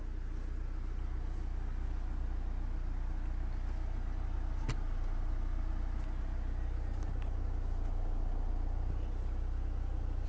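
Steady low rumble around a parked vehicle's cabin, with a sharp click about four and a half seconds in and another near the end as a center-console storage compartment is opened and handled.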